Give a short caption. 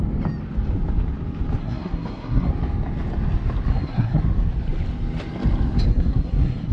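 Wind buffeting the microphone on an open boat, a dense low rumble throughout.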